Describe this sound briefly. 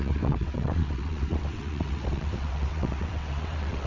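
Wind buffeting the microphone: a continuous low rumble with irregular gusty flutters.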